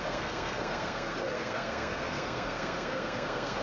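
Steady road-traffic and vehicle-engine noise with a low rumble.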